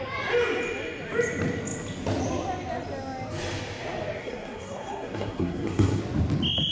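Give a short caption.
Dodgeballs bouncing and smacking on a hardwood gym floor and off players, echoing in a large gym, with players shouting.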